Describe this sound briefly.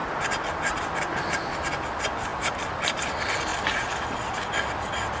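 Razor blade, wetted with gasoline, scraping paint off a small model truck part in quick light strokes.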